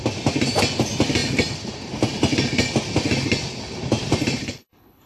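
Passenger train coaches rolling past at speed, the wheels clattering over rail joints in a fast clickety-clack of sharp clicks. The sound cuts off suddenly near the end.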